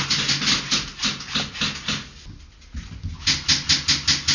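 Airsoft guns firing in a rapid string of sharp pops, about four to six a second. The string breaks off about two seconds in and starts again faster near the end.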